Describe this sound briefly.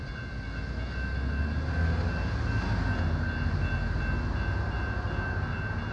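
A railroad crossing bell rings steadily at an activated light-rail crossing.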